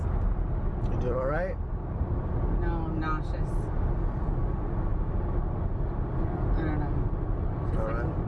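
Steady road and tyre noise inside a car cabin at highway speed.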